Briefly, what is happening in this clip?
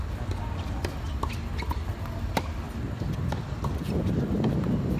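Tennis balls being struck by rackets and bouncing on hard courts: a string of sharp pops at irregular intervals, some close and some further off, over a steady low rumble.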